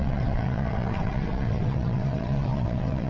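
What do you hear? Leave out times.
Street traffic: vehicle engines running in a steady low rumble, with a faint thin steady tone above it.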